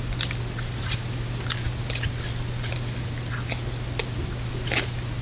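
Red deer grazing close to the trail camera: irregular crisp tearing and cropping sounds, roughly two a second, over a steady low hum.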